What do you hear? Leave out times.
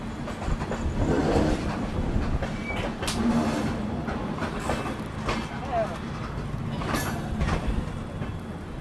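LHB passenger train coach rolling slowly along a station platform: a steady low rumble and hum with occasional clicks and knocks from the wheels.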